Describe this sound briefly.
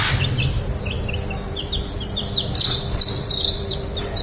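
Young chicks peeping continuously in rapid, high-pitched, falling cheeps.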